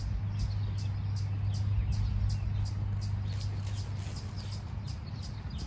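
A bird chirping over and over, about three short high chirps a second, over a steady low hum.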